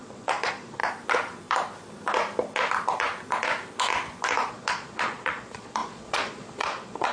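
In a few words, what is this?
pop it toy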